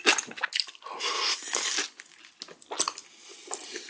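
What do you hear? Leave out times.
Close-miked eating sounds: chewing and mouth noises in a dense run of quick, irregular clicks and smacks.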